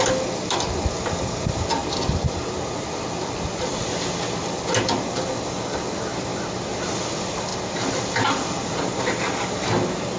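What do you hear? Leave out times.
Scattered metallic clicks and taps from a hand tool working on a wood cook stove's thermostat control lever as it is fitted.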